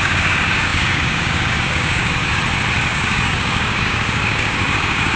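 Diesel generator engine running steadily: a constant low throbbing hum with a hiss above it.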